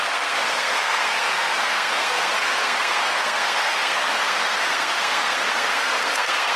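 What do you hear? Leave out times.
Waterfall rushing, a steady, even hiss of falling water that does not change.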